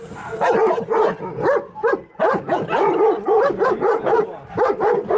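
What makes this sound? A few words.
dog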